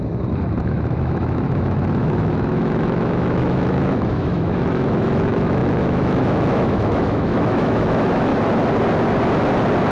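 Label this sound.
motorcycle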